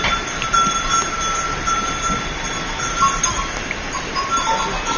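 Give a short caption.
Goat kids feeding at a hay bale, with hay rustling and munching under steady high ringing tones that come and go.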